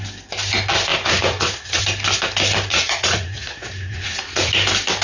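Oracle cards being handled and shuffled: a run of quick, light papery clicks and snaps, pausing briefly twice.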